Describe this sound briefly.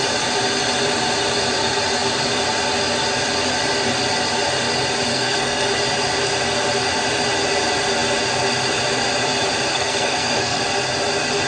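Toilet tank refilling after a flush: the fill valve hisses steadily as water runs into the tank, with a few faint steady tones in the hiss.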